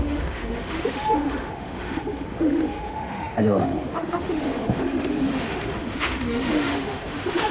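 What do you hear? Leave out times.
Pigeons cooing repeatedly in low, wavering calls, with faint children's voices underneath.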